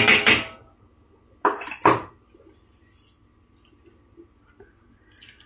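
Steel bowl clinking against a metal parat: a quick cluster of three clinks at the start, then two more about two seconds in, the last with a short ring.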